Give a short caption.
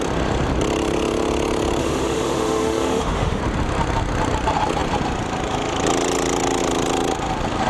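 Go-kart's small single-cylinder engine, heard right beside it, revving up and down lap after lap.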